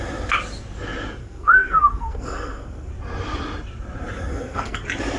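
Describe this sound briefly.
A person breathing close to the microphone.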